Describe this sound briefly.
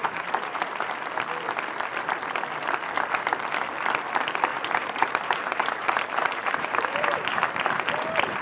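A large crowd applauding steadily, dense clapping that keeps up without a break.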